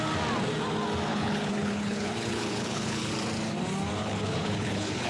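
Several full-size derby cars' engines running hard on open headers, their pitch rising and falling as they go round the track.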